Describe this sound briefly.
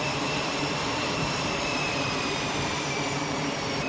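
Military jet engines on an aircraft carrier flight deck running with a steady high whine, which shifts in pitch at each change of shot.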